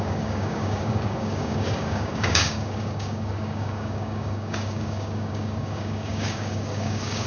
WM Vicars & Son, West Street, Reading, UK - Buying a rabbit
WM Vicars & Son, on West Street was the only butchers’ shop in Reading where you could buy game. I think it closed in 2014 so this is now an extinct sound. Buying meat there and witnessing the ruby red blood droplets in the sawdust underneath the hanging deers and pheasants was a more visceral experience than buying a polystyrene tub with anonymous lumps of flesh in it, wrapped in clingfilm, from the supermarket. I bought rabbit often as it is a lean meat which is guaranteed to have had a great, wild life; we have a surplus of wild rabbits running about the countryside; and it is cheap. The sound of the butcher deftly jointing the rabbit was a necessary part of my eating it, and whatever meat I eat in my life, somewhere someone has cut it up. Like so many small and local businesses, the butcher was unable to keep going in Reading and to compete with the prices set by the supermarkets for produce.